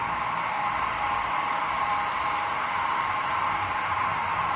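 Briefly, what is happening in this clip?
Model Santa Fe F7 diesel locomotives passing on a layout: a steady hiss and drone of the running train, with a steady mid-pitched hum.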